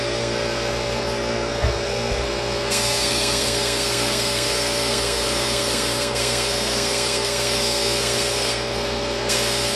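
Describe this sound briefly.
Spray gun hissing as lacquer is sprayed onto cabinets. The hiss rises and falls many times as the trigger is pulled and released, over a steady motor hum.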